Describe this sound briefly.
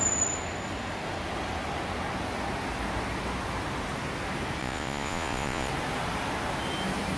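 Steady road traffic noise: a continuous hum of many cars on a city street, with no single vehicle standing out.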